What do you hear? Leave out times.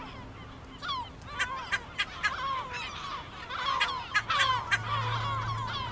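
Breeding colony of yellow-legged gulls calling.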